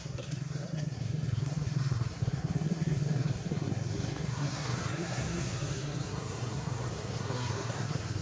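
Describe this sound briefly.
Low rumble of a passing motor vehicle.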